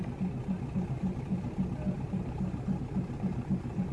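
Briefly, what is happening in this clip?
Diesel engine of a stopped passenger train idling.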